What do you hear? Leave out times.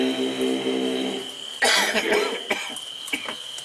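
A man's voice reciting in a drawn-out, sung tone into a microphone, the held notes stepping slowly down in pitch.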